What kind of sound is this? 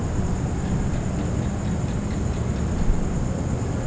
Soundscapes > Other
250801 041552 PH Early morning in a calm Filipino suburb
Early morning atmosphere in a calm Filipino suburban area, with fog horn. I made this recording at about 4:15AM, from the terrace of a house located at Santa Monica Heights, which is a costal residential area near Calapan city (oriental Mindoro, Philippines). One can hear the early morning atmosphere of this place, with some crickets and other insects chirping, as well as very distant roosters, fishermen’s motorboats, machineries, dog barking, and more. At #0:28, one can hear the fog horn of a ship leaving the harbour of the city. Recorded in August 2025 with a Zoom H5studio (built-in XY microphones). Fade in/out applied in Audacity.
fog-horn, field-recording, dog, rooster, chirping, suburban, Philippines, chirp, insects, chirrup, dogs, motorboat, Calapan-city, motorboats, roosters, barking, ambience, atmosphere